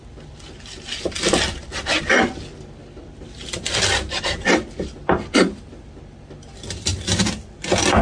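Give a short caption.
Kitchen tap water running steadily onto young radish greens in a bamboo basket over a stainless-steel sink.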